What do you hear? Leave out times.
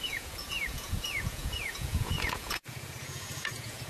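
Wild birds calling outdoors.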